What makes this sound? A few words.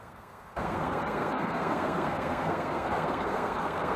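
stream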